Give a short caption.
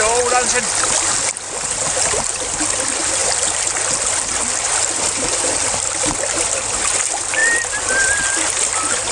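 Open water splashing and sloshing as people in winter clothing swim through icy lake water among broken ice.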